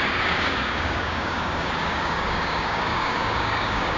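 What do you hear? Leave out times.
Steady traffic noise from a busy multi-lane road.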